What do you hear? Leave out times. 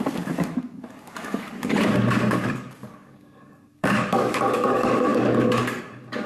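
Hockey snap shots off a plastic shooting board with an Easton Synergy EQ50 stick.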